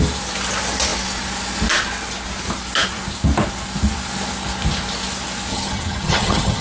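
Scattered light knocks and clicks of kitchen work at a counter, over a steady low hiss.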